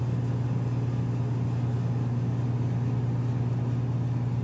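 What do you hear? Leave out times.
A steady low hum at an even level, with no change throughout and no separate knocks or hoofbeats standing out.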